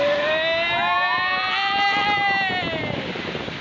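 A loud whistle sounding several pitches at once, like a chime whistle: it slides up as it opens, holds for about three seconds, then slides down and fades out.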